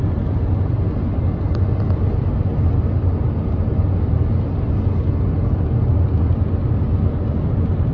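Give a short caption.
Steady low rumble of road and engine noise heard inside a car's cabin while it drives at motorway speed.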